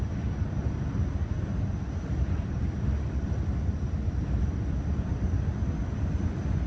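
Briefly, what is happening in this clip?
Steady rumble of a tour bus's engine and tyres on the road, heard from inside the cabin.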